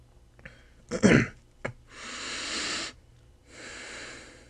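A man breathing close to the microphone: a short, louder mouth or throat noise about a second in, then two long breaths of about a second each.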